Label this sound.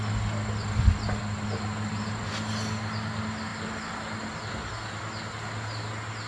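insects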